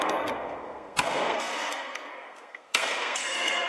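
Glock 43 single-stack 9mm pistol firing twice, about a second in and about three seconds in. Each shot is followed by the ringing of a steel gong target struck by the bullet, and the ring of a shot just before is still fading at the start.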